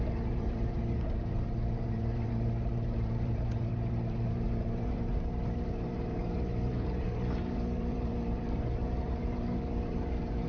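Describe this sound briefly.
Mitsubishi Pajero's 3-litre V6 petrol engine running as the 4x4 drives along a rutted dirt track.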